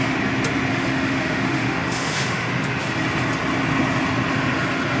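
A fan running steadily with a constant hum. A short click comes under a second in, and a brief hiss about two seconds in.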